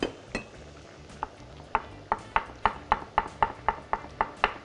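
A kitchen utensil knocking sharply against a hard surface while cooking. There are a few separate knocks at first, then a steady run of about three to four a second from about two seconds in, each with a short ring.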